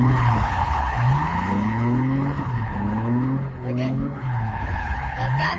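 Nissan 350Z's V6 revving up in about three separate surges while its tyres squeal steadily through a drift slide, heard from inside the cabin.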